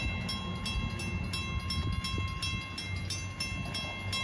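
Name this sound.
crossing bell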